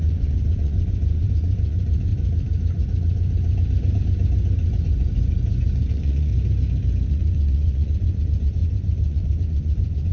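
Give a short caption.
1977 Ford F-150 pickup's engine running with a steady deep rumble as the truck drives slowly across the yard.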